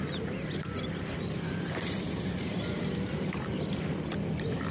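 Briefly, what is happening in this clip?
Wetland wildlife ambience of birds and frogs calling over a steady high hum.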